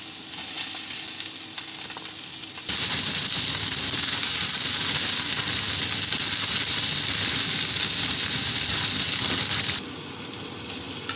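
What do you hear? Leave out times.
Meat patties sizzling in a hot iron skillet.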